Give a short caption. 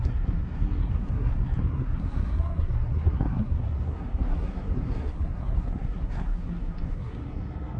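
Car driving slowly, heard from inside: a steady low engine and tyre rumble with road hiss.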